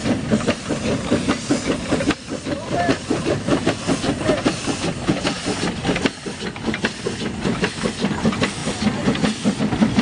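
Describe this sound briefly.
A 762 mm gauge C2 class 0-8-0 steam locomotive working a coal train.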